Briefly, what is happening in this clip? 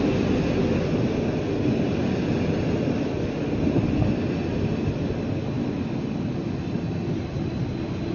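Stadler FLIRT electric multiple unit pulling into a station platform and rolling past close by.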